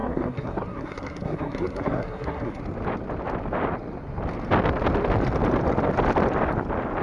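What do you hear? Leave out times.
Wind buffeting the camera microphone while a mountain bike rolls fast down a dirt trail: tyre roar with frequent knocks and rattles over bumps.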